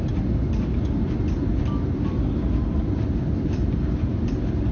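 Steady low rumble of a jet airliner in flight, engine and airflow noise heard from inside the cabin.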